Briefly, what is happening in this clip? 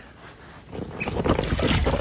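Otters splashing and sloshing water as they swim and tumble in a small pool.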